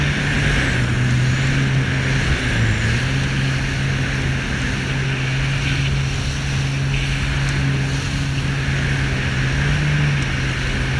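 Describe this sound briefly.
Jet ski engine running under way.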